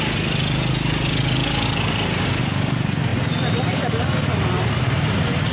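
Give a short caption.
Busy street ambience: background chatter of people talking and small motorbike engines running close by, over a steady low rumble.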